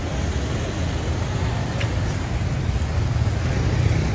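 Street traffic: the engines of a slow line of cars give a steady low rumble over an even wash of noise from the wet street. There is one brief click about one and a half seconds in.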